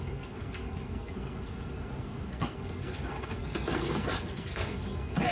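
Steady low room hum with a few faint clicks. Near the end a person's voice cuts in briefly and loudly.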